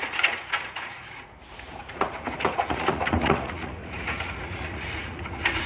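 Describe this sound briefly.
Steel chain of a chain hoist clinking and rattling in quick, irregular clicks as it is worked to lift the car's engine.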